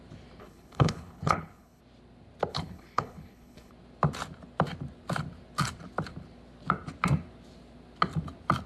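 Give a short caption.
Kitchen knife chopping mushrooms, celery and sweet peppers on a wooden cutting board.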